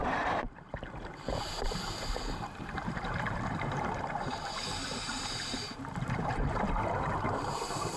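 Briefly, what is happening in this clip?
A scuba diver's breathing underwater through a regulator: a steady watery hiss.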